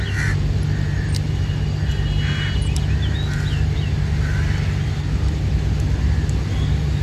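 A steady low engine-like hum, with a few faint clicks and taps as a plastic phone-mount clamp is handled and fitted onto a motorcycle handlebar.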